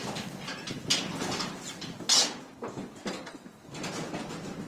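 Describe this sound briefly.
Irregular bangs, knocks and scraping on a wood-and-metal animal transport crate.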